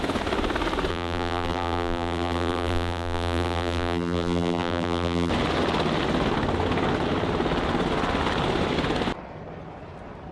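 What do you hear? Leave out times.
MH-60 Seahawk helicopter hovering close by.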